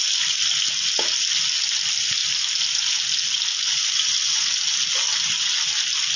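Slabs of white sheet tofu frying in hot oil in a wok over low to medium heat: a steady, even sizzle.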